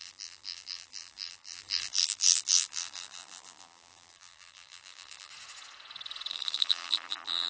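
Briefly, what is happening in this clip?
Recorded snipe calls used to call a flock.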